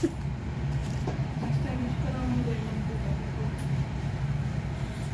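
A steady low hum, like a running motor or engine, with faint voices in the background.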